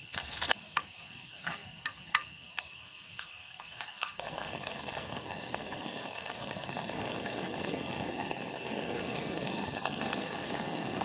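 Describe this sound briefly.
Steel pot of vegetable vermicelli soup on a camp gas stove, with steady high insect chirring throughout.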